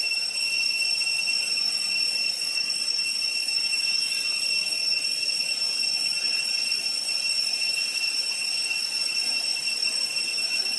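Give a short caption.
Steady, high-pitched drone of forest insects, most likely cicadas, holding an unchanging whine.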